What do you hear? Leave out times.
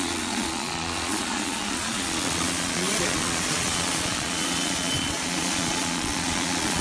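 Pressure washer spraying a jet of water onto a car's front bumper and hood, a loud steady hiss of water with a faint motor hum underneath.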